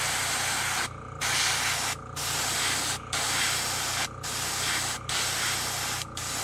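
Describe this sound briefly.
Airbrush spraying paint in short passes.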